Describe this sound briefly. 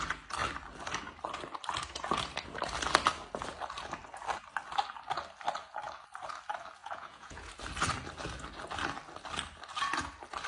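Rottweiler eating raw meat from a plate: close, wet chewing, lip-smacking and licking in a dense, irregular run of clicks and smacks, with a couple of brief pauses.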